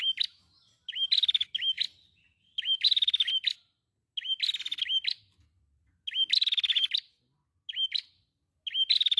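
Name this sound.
bird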